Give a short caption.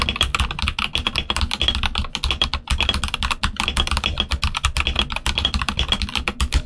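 Continuous fast typing on a stock Royal Kludge RK61 mechanical keyboard with RK Red linear switches and OEM-profile double-shot ABS keycaps: a dense, unbroken stream of key strikes.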